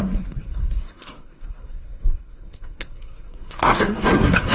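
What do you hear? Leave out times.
Footsteps crunching on loose rock and gravel. A few faint clicks come in a quieter stretch.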